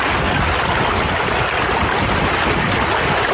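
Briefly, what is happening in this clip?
Water rushing and gurgling steadily through a breach in a beaver dam, with a few sharp clicks and splashes as the sticks of the dam are worked by hand.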